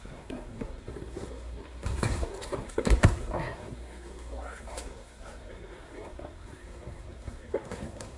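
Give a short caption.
Gloved punches and shin-guarded kicks landing during stand-up sparring: a scattering of short thuds and slaps.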